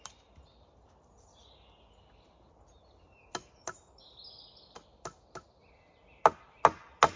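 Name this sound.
wood chopping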